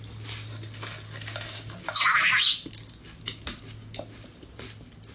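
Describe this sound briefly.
Crisp sandwich seaweed (nori) sheets crunching as they are bitten and chewed, a run of short crackling crunches.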